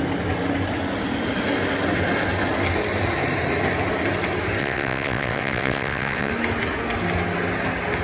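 OO gauge model steam locomotive and coaches running along the track, a steady rolling rumble of the wheels and motor with light clicks.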